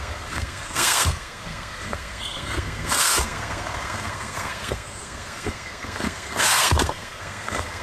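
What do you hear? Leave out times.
A piece of chalk drawn across the rubber of a car tyre, marking cut lines.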